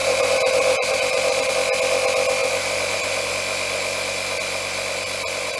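Makita MP180D 18V cordless air inflator running steadily, its compressor pumping air into a motorcycle brake caliper to force the piston out. Air is escaping through a gap at the fitting, so the pressure is not building.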